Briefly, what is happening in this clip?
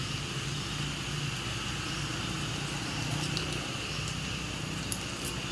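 Outdoor background: a steady insect drone with a louder low rumble under it, and scattered faint short clicks.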